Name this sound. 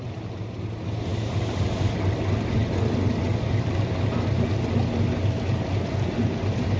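train horn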